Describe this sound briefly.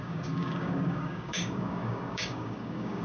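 Sharp clicks and light knocks from the aircraft oil temperature and pressure indicator being handled: two single clicks.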